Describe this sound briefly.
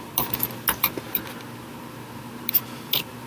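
Scattered, irregular clicks from a computer keyboard and mouse as text is edited, about a dozen taps in all.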